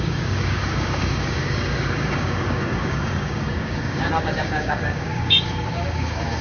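Street traffic with a motor vehicle engine running steadily and faint voices in the background. The sound fades out at the very end.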